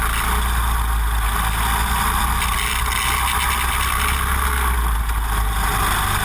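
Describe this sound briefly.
Go-kart engine running hard at speed, heard from an onboard camera, its pitch stepping down and back up a few times as the kart lifts and accelerates through corners and straights.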